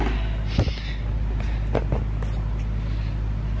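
A plastic pouch of Epsom salt being handled, with a few faint crinkles and one sharp knock about a second in, over a steady low hum.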